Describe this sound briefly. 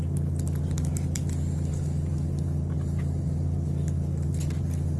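A steady low hum throughout, with scattered small clicks and crackles of a seasoning packet being handled and its flavoring sprinkled onto food.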